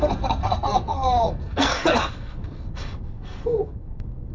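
A person coughing and gasping: a quick run of short, falling, strained vocal sounds, then a harsh cough about one and a half seconds in, and fainter splutters after.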